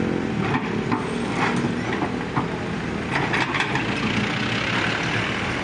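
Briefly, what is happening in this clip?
Hitachi hydraulic excavator at work: its diesel engine revs rise and fall as the boom and bucket move, with repeated knocks and scraping as the bucket digs into broken concrete rubble on the pavement.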